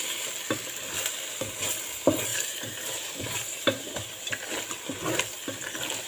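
Wooden spatula stirring penne through thick tomato-and-cheese sauce in a hot metal pot, over a steady sizzle from the pan. A few sharp knocks come as the spatula hits the pot.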